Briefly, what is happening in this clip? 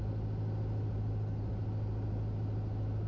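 Cessna 172's piston engine and propeller droning steadily, heard from inside the cockpit on final approach.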